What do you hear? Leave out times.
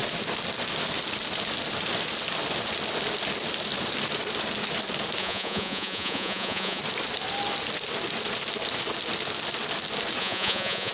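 Heavy rain pouring steadily onto trees, grass and paving: a dense, even hiss of falling water.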